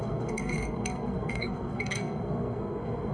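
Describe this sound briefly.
A thin metal pick tapping and scraping in the teeth of a tobacco grinder, clearing out stuck tobacco.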